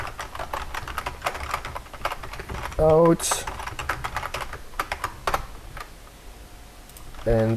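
Typing on a computer keyboard: a steady run of quick keystroke clicks, thinning out a little between about six and seven seconds in.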